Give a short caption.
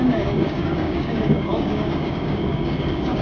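Cabin noise of a Kawasaki/Sifang C151A metro train running, with its Fuji Electric IGBT-VVVF traction equipment and wheels giving a steady loud rumble as it comes into a station.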